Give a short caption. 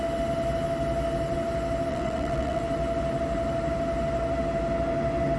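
Hankook CNC lathe cutting the bore of a ductile iron roll: a steady machining tone with a clear pitched whine over the machine's running noise.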